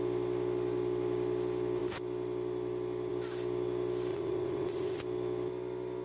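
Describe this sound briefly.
Small air compressor running steadily with a constant hum, while a blow gun lets off many short, irregular blasts of compressed air, a few held longer, blowing dust out of worm-eaten wood.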